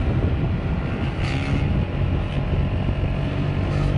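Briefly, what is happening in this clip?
Motorcycle engines running at road speed.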